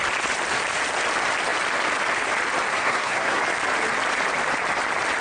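Audience applauding, breaking out suddenly just as a children's choir finishes singing and then going on steadily.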